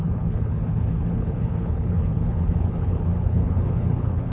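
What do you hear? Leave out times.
Cabin sound of a 2011 Chevrolet Traverse's 3.6-litre V6 accelerating on the road.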